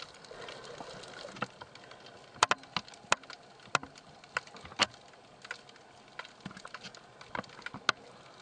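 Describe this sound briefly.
Underwater ambience heard through a submerged camera: a steady hiss with scattered, irregular sharp clicks and crackles, some much louder than others.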